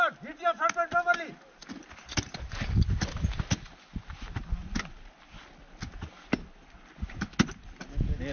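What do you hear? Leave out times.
Ice axe picks and crampon front points striking hard snow and ice in uneven runs of sharp knocks and crunches as climbers kick and swing their way up an ice wall.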